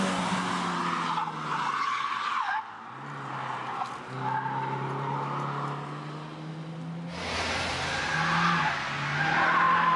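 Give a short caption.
A Peugeot hatchback rally car's engine held at high revs.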